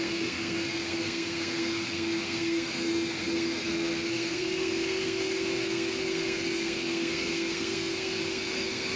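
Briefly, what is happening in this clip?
Several Samsung POWERbot R9350 robot vacuums running at once: a steady whirring hum with a constant drone tone.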